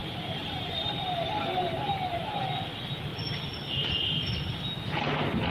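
Steady outdoor background noise with a few faint, repeated falling tones in the first half, then a person's short loud shout near the end.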